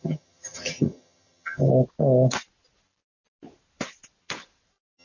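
Computer keyboard keys clicking in scattered single strokes and short runs as code is typed. About one and a half seconds in, a short two-syllable spoken word is the loudest sound.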